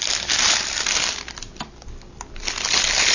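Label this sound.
plastic bag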